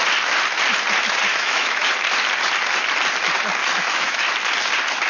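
Studio audience applauding, a steady, even patter of clapping.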